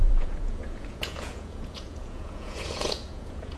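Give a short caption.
Close-up eating sounds: a person chewing a spoonful of doenjang stew, with small wet mouth clicks throughout.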